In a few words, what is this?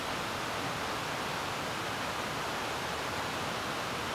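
stream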